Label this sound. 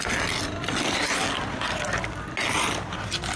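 cooking utensil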